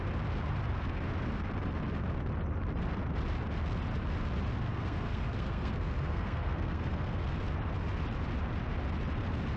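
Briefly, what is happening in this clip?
Steady wind roar on the microphone over the low rumble of a motorcycle engine while riding at road speed.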